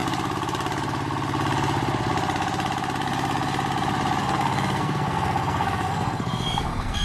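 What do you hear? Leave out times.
Steady whirring hum of a small model truck's electric drive motor.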